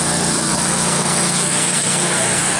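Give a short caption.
Wood-Mizer LT15GO sawmill's gas engine idling, its level swelling and falling.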